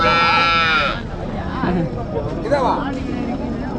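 A calf bawling once, a loud call about a second long near the start, over a background murmur of voices.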